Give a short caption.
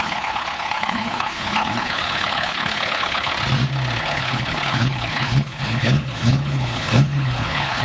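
Banger-racing car engines revving up and down.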